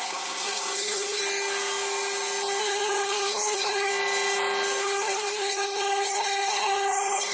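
ATC CNC router spindle spinning a V-groove bit as it cuts grooves into a wood panel: a steady high whine over the hiss of the cut.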